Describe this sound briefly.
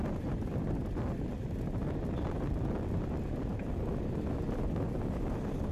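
Steady, loud wind rumble buffeting the camera microphone as a mountain bike is ridden along.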